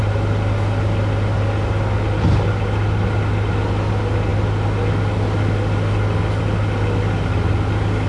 Suffex Green Ln NW, Atlanta, GA, USA - Surprise residential roadwork
This is a snippet from a nearly hour-long recording of a work crew ripping up pavement right outside my apartment. This residential roadwork was done without notifying any of the residents of the apartment complex. Furthermore, some of the neighbors were angry because they didn't get a chance to move their cars before the work started and the dust and gravel was landing on their vehicles. The work started at around 8:00 in the morning and continued well into the PM. In this section of the recording you can hear jackhammers, trucks, car horns, and other sounds associated with roadwork and heavy machinery. Recorded with the Tascam DR-100MKiii and a custom-made wind reduction system.
Georgia, United States of America